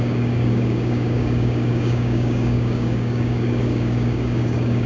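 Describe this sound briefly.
Steady low hum of running aquarium equipment, such as pumps, with a faint hiss over it.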